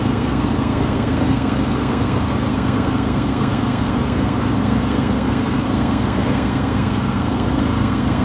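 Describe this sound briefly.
The engine of the Tuula II, a wooden water bus, running steadily with an even low hum.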